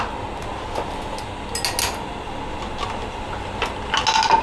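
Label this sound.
water tap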